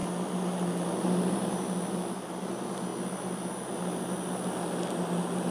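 Small flexible-neck USB fan running, a steady whirring hum of its motor and spinning blades, growing a little louder near the end.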